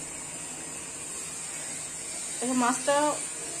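Fish curry cooking in a wok on the stove: a steady, even hiss from the hot pan and gravy.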